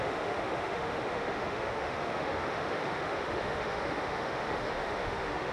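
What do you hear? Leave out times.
Steady rush of white water pouring from a hydroelectric powerhouse's turbine outlet over a weir into a rocky creek, the sign that the plant's turbine is running and discharging.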